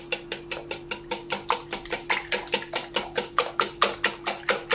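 Wire balloon whisk beating a thin mix of eggs and milk in a glass bowl, the wires clinking against the glass in a steady rhythm of about six strokes a second.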